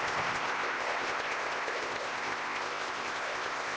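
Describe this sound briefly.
Audience applauding, a steady, unbroken round of clapping.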